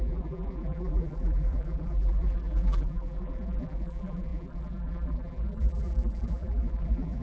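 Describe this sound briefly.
Scania S500 truck heard from inside the cab: a steady low diesel engine drone with road noise.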